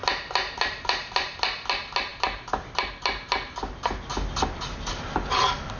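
Kitchen knife slicing raw pumpkin into thin slices on a plastic cutting board: quick, even knocks of the blade hitting the board, about four a second, that thin out to a few scattered knocks after about four seconds.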